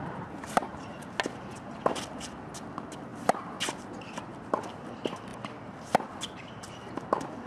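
Tennis balls struck by racquets and bouncing on a hard court during a rally: sharp pops about every second, with shuffling footsteps between.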